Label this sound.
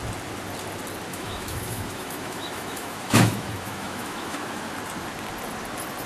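thump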